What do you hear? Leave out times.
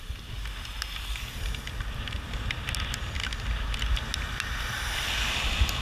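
Bicycle ride noise: wind buffeting the microphone in a steady low rumble, with many small clicks and crackles from the moving bike.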